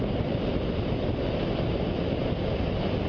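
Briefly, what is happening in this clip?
Single-turbo Mazda RX-7's rotary engine running hard at track speed: a loud, steady, dense drone that holds without a break.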